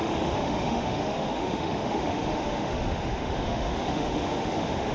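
River rapids rushing: a steady, even noise of churning whitewater, heaviest in the low range.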